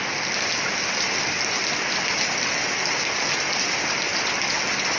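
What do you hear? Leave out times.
Heavy rain falling steadily: a dense, even hiss of countless drops that holds the same level throughout.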